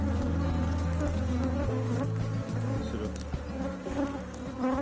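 Honeybees buzzing over the frames of an open hive: a steady hum, with a few brief louder buzzes near the end.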